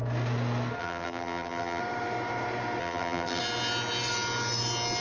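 Jointer with a helical cutterhead switched on: the motor starts with a loud first second, then settles into a steady hum. About three and a half seconds in, a wide board is pushed across the cutterhead edge-first, and a high hiss of cutting joins the hum.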